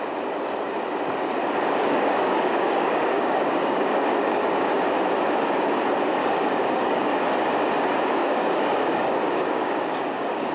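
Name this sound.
train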